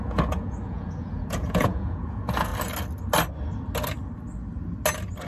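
Keys and small metal lock parts clinking and clattering as they are moved about on a work surface, a string of separate metallic clinks with the sharpest one about three and a half seconds in.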